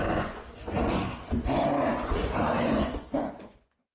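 Rough growling and snarling in about four bursts of under a second each, cutting off just before the end.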